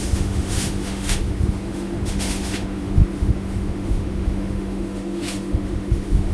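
Ears of corn being husked by hand: the green husk leaves are pulled and torn off in about six short tearing rips, with a low thump about halfway through. A steady low hum runs underneath.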